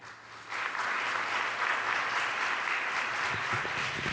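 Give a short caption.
Audience applauding: after a brief near-silent pause.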